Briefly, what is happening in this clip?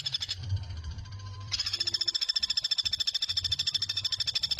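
Common flameback woodpecker (pelatuk bawang) calling in long, very fast trills of repeated notes.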